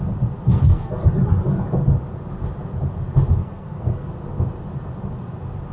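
Road and tyre noise inside a Tesla's cabin at about 50 mph: a steady low rumble with uneven thumps, and two sharp clicks, about a second in and past the middle.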